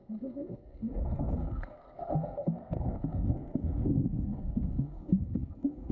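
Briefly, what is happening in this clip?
Muffled, uneven water noise heard with the microphone under water: sloshing and gurgling with a low rumble, swelling and fading as the camera moves through the water.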